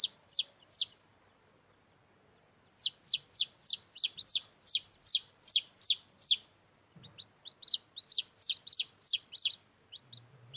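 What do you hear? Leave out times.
Newly hatched chicken chicks peeping.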